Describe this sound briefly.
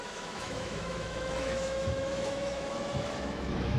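Glass-bottom tour boat's motor running with a steady whine over a low rumble, with a few light knocks.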